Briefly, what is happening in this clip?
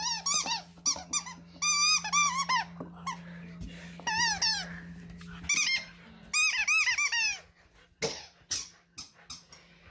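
Squeaky dog toy squeaking over and over in short, wavering, high-pitched bursts as a Labrador puppy chews and squeezes it, in clusters with short pauses between.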